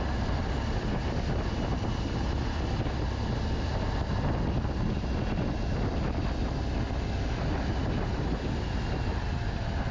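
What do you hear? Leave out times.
Heavy wind buffeting on a helmet-mounted action camera's built-in microphone while riding a BMW R18, whose 1,800 cc boxer twin runs underneath.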